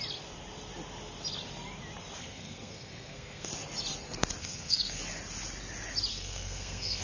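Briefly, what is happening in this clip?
Outdoor garden ambience with scattered short bird chirps and a faint steady high hiss.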